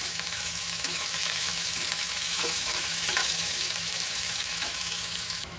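Chopped onions and green chillies frying in hot oil in a kadhai, a loud steady sizzle, stirred with a metal spatula that clicks now and then against the pan. The sizzle drops off sharply near the end.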